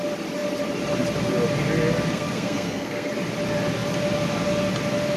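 Steady arcade room din: a continuous mix of game-machine noise with a constant hum-like tone running through it.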